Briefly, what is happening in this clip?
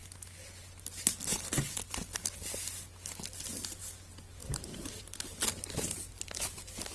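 Plastic parcel packaging being torn open and crinkled by hand: irregular ripping and crackling.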